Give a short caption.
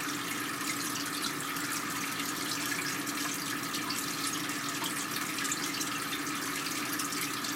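Steady background hiss with a constant low hum underneath, unchanging throughout, with no distinct events.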